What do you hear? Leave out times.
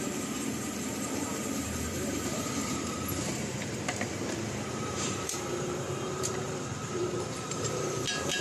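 Drill press running with a twist bit cutting through a steel plate: a steady motor hum with a thin whine from the cut.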